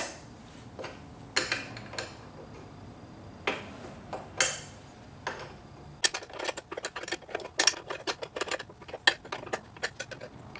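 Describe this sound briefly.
A 5/8-inch wrench working a bolt on a steel transmission mount bracket: a few separate metal clinks.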